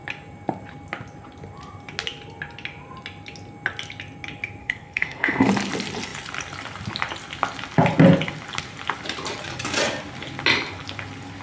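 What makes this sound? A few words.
frying food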